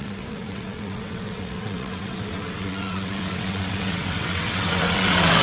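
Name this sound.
engine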